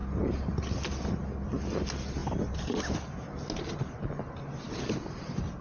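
Snow brush scraping and pushing packed snow off a car's window and rear hatch: repeated short scrapes and crunches of snow, with a sharp knock about two and a half seconds in.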